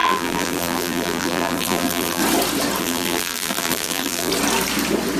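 Water from a plastic fish shipping bag poured through a hand net into a bucket of water, splashing most strongly about three and a half seconds in, with short sharp handling sounds at the start and near the end.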